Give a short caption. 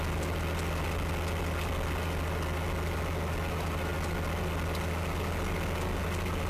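Fiatagri 100-90 tractor's diesel engine heard from inside the cab while driving on the road.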